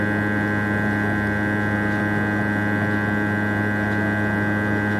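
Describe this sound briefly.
Steady electrical hum with a buzzy stack of overtones, from a hot-air rework station blowing on a phone circuit board at low temperature to soften the glue left around the eMMC chip's pads.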